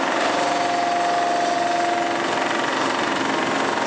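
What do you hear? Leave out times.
Large Hitachi tracked wood chipper running hard: a loud, steady machine drone with several whining tones that shift in pitch a few times, over a rough grinding noise.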